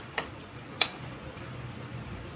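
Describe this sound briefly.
Metal chopsticks and a metal spoon clicking against a ceramic bowl as noodles in broth are stirred and mixed, about eight faint, sharp clinks at irregular intervals.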